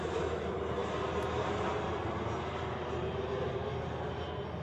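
Twin-engine jet airliner passing low overhead, its engines a loud steady rush of noise that slowly fades toward the end.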